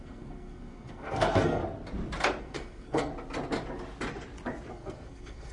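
A door being opened about one and a half seconds in, then a run of footsteps, about three a second.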